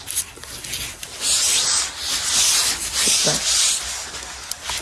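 A small knife scraping and trimming a freshly picked mushroom's stem: a soft rasping that swells for a couple of seconds in the middle.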